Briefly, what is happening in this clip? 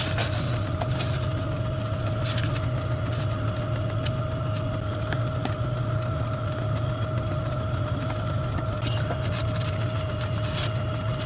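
Gas blowtorch burning with a steady roar, its flame played over the inside of a brass water tank to heat the seams for soft soldering.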